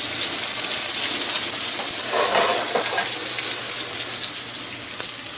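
Butter and meat juices sizzling in a stainless-steel skillet around a freshly seared venison backstrap, a steady hiss that grows fainter over the last couple of seconds.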